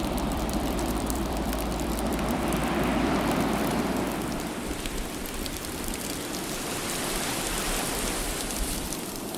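Squall at sea: wind buffeting the microphone over a steady hiss of rain and breaking water, with many small ticks of drops striking the boat. The low wind rumble eases about halfway through, and the sound fades near the end.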